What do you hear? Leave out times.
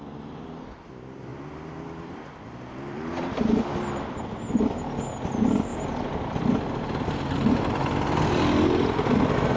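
Dirt bike engines revving and running.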